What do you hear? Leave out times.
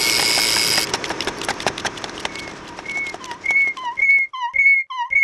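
Mechanical wind-up kitchen timer ticking.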